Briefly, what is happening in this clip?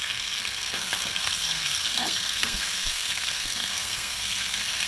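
Chicken pieces sizzling steadily as they brown in hot oil in a stainless steel skillet, being turned with a long metal fork.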